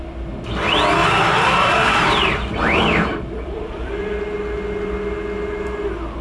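Stepper-driven axes of a hobby CNC router (Beaver HDZero frame) moving the ATC spindle during an automatic tool change. A loud fast traverse whines up in pitch, holds, and falls as it slows. A short second move rises and falls near the middle. Then a quieter, steady whine runs for about two seconds as the spindle lowers slowly onto a tool holder in the rack.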